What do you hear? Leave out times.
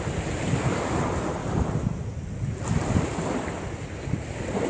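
Wind buffeting the microphone over small waves washing on the shore.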